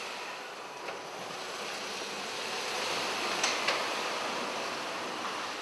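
Police patrol car driving slowly into a parking garage and past. Its engine and tyre noise build to a peak about three seconds in and then ease off, with a couple of sharp clicks at the loudest point.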